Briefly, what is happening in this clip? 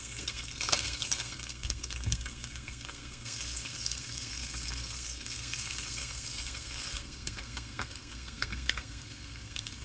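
Slices of Spam sizzling in oil in a pan.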